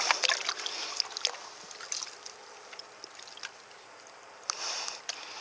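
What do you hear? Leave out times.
Water splashing and sloshing as a hooked largemouth bass thrashes at the surface while it is played in, with many sharp clicks and pops.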